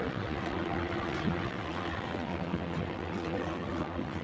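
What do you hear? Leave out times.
Mercedes-Benz Citaro C2 K city bus idling at a stop with its doors open, a steady engine drone while passengers board.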